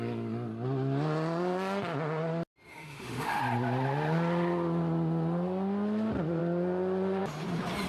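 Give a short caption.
Rally cars at stage speed, engines revving hard, the pitch climbing through each gear and dropping sharply at every shift and lift for braking, one car after another.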